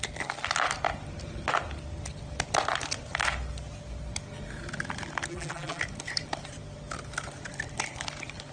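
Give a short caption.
A knife blade cutting into a bar of soap held in the hand, with crisp scrapes and crunches as flakes and chunks break off. The cuts come in irregular clusters with quieter stretches between them.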